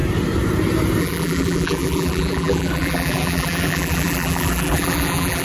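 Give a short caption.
Rebar bending machine's electric motor and gearbox running with a steady hum, with a few sharp clicks and knocks.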